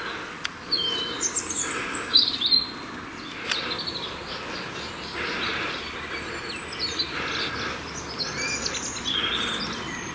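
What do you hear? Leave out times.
Small birds singing and chirping.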